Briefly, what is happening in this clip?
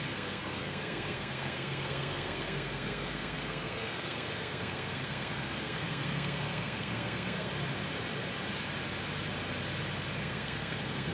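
Inside a LiAZ 6213.21 articulated city bus on the move: a steady engine drone and road noise.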